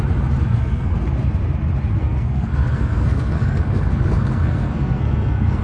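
Steady low road rumble inside a moving car's cabin: tyre and engine noise while driving.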